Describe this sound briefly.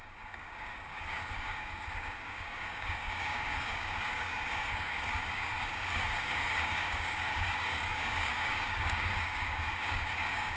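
Mountain bike ridden along a rough dirt track: wind buffets the GoPro's microphone in a constant low rumble, and the bike rattles and knocks over the bumps.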